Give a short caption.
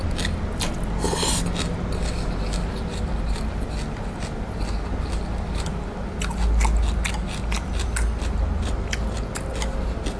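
Close-miked chewing and biting of coconut-braised pork ribs and rice.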